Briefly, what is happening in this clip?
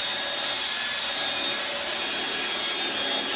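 Cordless drill running at high speed with a sanding pad scuffing a plastic headlight lens: a steady motor whine over the hiss of the pad.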